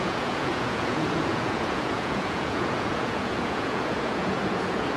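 Steady rushing of flowing water at a spring pool, an even unbroken hiss.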